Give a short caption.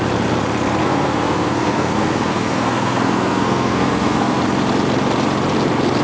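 Motor vehicle engine running steadily at cruising speed along a winding road, its note holding fairly level, under continuous wind and road noise.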